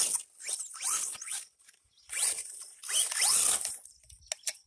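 1/16-scale brushless RC monster truck revving in several short throttle bursts, its 5900kv motor and gears whining up in pitch each time as the tires spin in loose sand.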